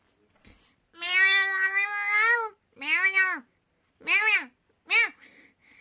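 A voice making high, meow-like cries with no words: one long drawn-out call, then three shorter calls that rise and fall, each shorter than the last.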